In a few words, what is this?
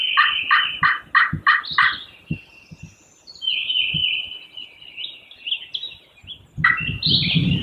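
wild turkey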